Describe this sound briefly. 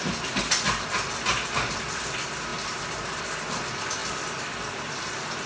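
Fried rice with vegetables sizzling in a frying pan, stirred and scraped with a wooden spatula.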